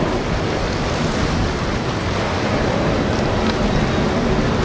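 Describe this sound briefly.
Boat running on the water: engine rumble and wash, with wind buffeting the microphone.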